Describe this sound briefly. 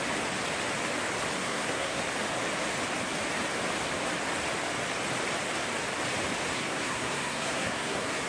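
A flood-swollen river rushing over rocks and rapids in a steady, unbroken wash of water noise.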